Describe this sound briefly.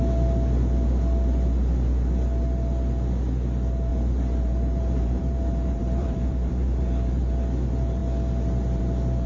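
Steady drone of an airliner cabin in flight.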